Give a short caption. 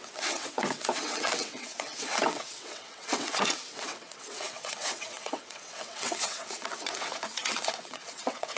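Irregular clicks, knocks and rustling from handling a plastic Corvette C5 side mirror housing while its wiring harness is worked through the mirror base, with a few sharper knocks among them.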